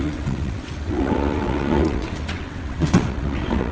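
A large wooden staircase being shifted and lifted by hand over plywood and mats on the floor: a low rumble of handling, with a couple of light knocks in the second half.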